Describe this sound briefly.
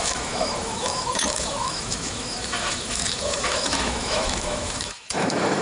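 Scattered light clicks and taps of metal on metal and wood while a copper spoon blank is soldered.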